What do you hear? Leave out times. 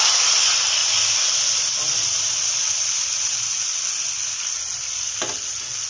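Hot tadka oil with fried cumin and whole red chillies poured into a pot of karhi.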